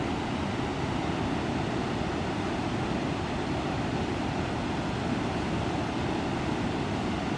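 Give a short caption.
River water pouring over a low concrete weir and churning through whitewater rapids below it: a loud, steady rush that does not let up.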